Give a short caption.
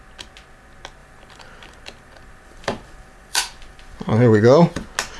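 Plastic enclosure of a Seagate 5 TB portable drive clicking and creaking as a pry tool is worked along its seam against the snap clips.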